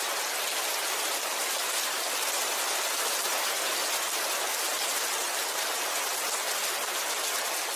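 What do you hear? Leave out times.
Steady rain falling, an even hiss of many drops pattering on a surface, with no change in intensity.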